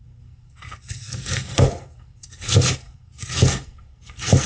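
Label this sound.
knife chopping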